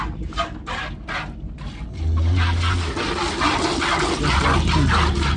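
Cow being milked by hand: streams of milk squirting into a steel pail in a rhythmic hiss, about four squirts a second at first, then faster and louder from about two seconds in as the pail fills with foamy milk.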